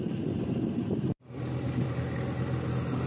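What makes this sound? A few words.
tractor engine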